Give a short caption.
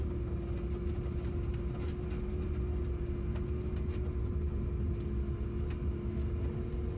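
Prinoth Bison snowcat's diesel engine running steadily while driving, heard from inside the cab.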